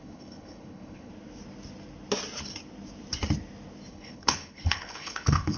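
A run of sharp knocks and clicks from a printed circuit board and multimeter test probes being handled on a tabletop, starting about halfway in, about six in all.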